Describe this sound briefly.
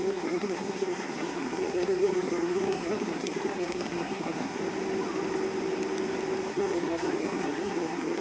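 Cabin noise inside a Boeing 747-400 taxiing: a steady drone of its four jet engines at taxi power and the cabin air, with a held humming tone.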